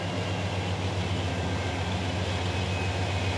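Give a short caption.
Freight train tank cars rolling past: a steady, loud low rumble of steel wheels on the rails, with a faint high squeal drifting slowly in pitch.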